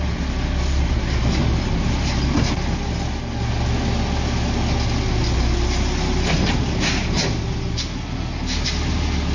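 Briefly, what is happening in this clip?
Peterbilt 320 garbage truck's diesel engine idling steadily while its Amrep automated side-loader arm lifts and dumps recycling carts, with scattered knocks of the cart and lid.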